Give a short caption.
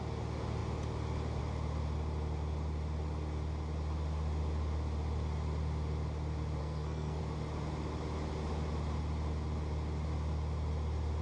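Piper Aztec's twin piston engines and propellers droning steadily on landing approach, heard inside the cabin: a deep, even engine hum layered with air-rush hiss.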